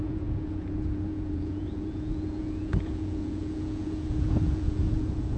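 NAVEE V50i Pro electric scooter riding at a steady speed: the motor's whine holds one even pitch over low rumble from wind on the microphone and tyres on asphalt.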